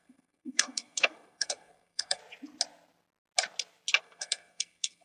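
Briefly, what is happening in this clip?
Computer mouse buttons clicking faintly in quick irregular runs, with short pauses between the runs.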